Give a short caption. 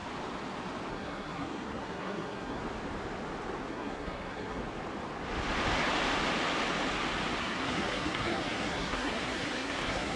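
Surf washing onto the shore with wind buffeting the microphone in low gusts.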